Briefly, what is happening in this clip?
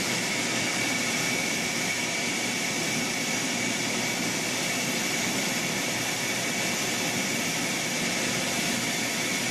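Blow moulding machine for plastic drums running in a factory: a loud, steady hiss and hum with a steady high whine that does not change.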